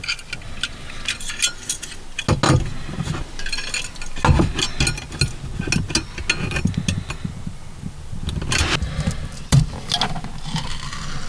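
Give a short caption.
Metal tins, a plastic case and a gas cartridge being handled and set down on a wooden box lid: a long string of knocks, clinks and light rattles, with a few sharp knocks standing out.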